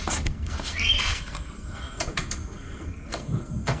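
Scattered light clicks and knocks of handling, irregular rather than in a steady rhythm, with a short rising chirp about a second in.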